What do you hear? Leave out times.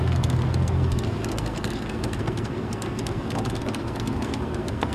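G-scale model freight cars rolling past on garden-railway track.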